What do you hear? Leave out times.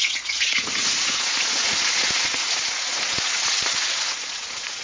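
A steady high insect drone with a few bird chirps.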